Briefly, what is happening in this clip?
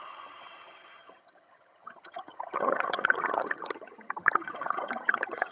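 Scuba diver breathing through a regulator underwater.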